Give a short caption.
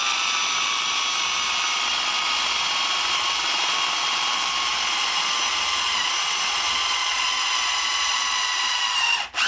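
Cordless impact driver spinning a drill bit through a hard wooden broom handle and broom head, pre-drilling a pilot hole for a screw.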